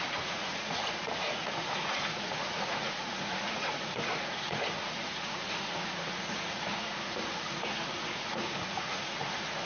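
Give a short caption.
A spoon stirring small fish through thick, wet flour batter in a plastic bowl. Irregular wet squelches and light clicks of the spoon sound over a steady hiss.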